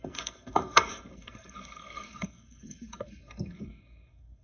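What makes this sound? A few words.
metal parts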